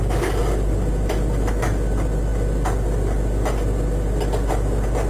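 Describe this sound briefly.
Steady low electrical hum with a few faint, scattered clicks.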